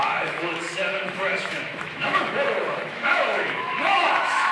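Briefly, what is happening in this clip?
A public-address announcer's voice echoing through a gymnasium, calling the starting lineups.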